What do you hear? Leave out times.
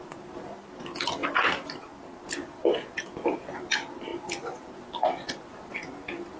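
Close-miked eating of soft chocolate lava cake from a spoon: wet lip smacks, sucking and chewing clicks at irregular intervals.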